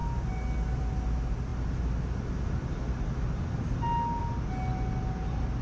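A two-note falling chime sounds twice, about four seconds apart, over the steady low hum of a stopped electric train at a station platform.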